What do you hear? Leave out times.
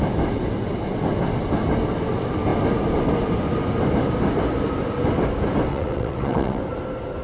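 Hankyu Itami Line electric train running on curved track.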